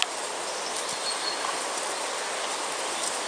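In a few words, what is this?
birdsong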